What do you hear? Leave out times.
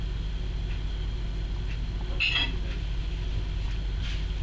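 Steady low hum.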